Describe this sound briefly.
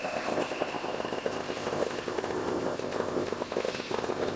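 Yamaha V-Max 1200's V4 engine under way on the road.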